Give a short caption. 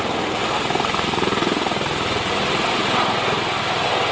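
Bell Boeing V-22 Osprey tiltrotor, with its two turboshaft engines and rotors in helicopter mode, running loud and steady.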